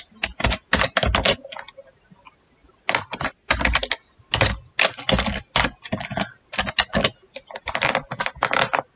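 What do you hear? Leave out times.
Typing on a computer keyboard: quick runs of keystrokes.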